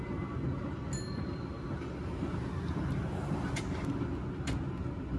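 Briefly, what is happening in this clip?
San Francisco cable car running on its rails: a steady low rumble.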